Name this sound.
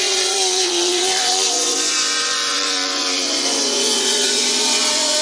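race car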